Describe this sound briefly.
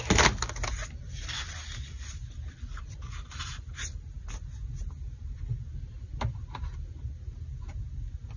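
Sheets of thick watercolour paper in a spiral-bound sketchbook being handled and turned over.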